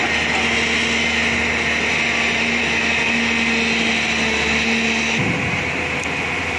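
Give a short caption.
JCB 205 tracked excavator's diesel engine and hydraulics running steadily as it digs into loose soil, with a steady hum.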